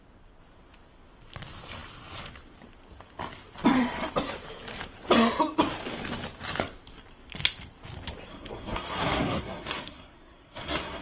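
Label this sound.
siren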